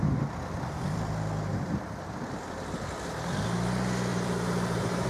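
Road traffic crossing the reopened level crossing: a car's engine hums steadily as it drives past, over low rumbling outdoor noise.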